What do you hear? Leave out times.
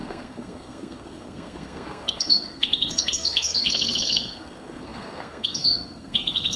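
European goldfinch singing.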